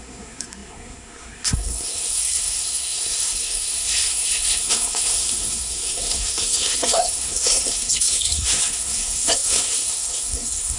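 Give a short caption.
Ingredients hitting hot oil in a pan and sizzling.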